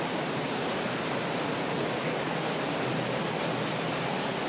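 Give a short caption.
Water running steadily through a stone-lined mine culvert, a constant even rushing with no breaks.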